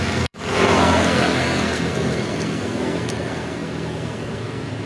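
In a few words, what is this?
traffic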